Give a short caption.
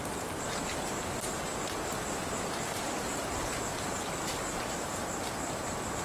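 Steady, high-pitched insect chorus, a fast pulsing trill, over a soft hiss of background noise.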